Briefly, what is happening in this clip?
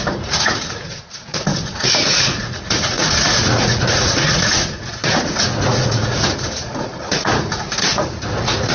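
Punches landing on a hanging heavy bag in irregular combinations, each a sharp thud, sometimes several in quick succession.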